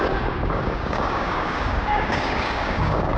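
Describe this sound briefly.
Hockey skates scraping and carving on the ice, with wind rushing over a helmet-mounted camera microphone, and a few sharp clacks.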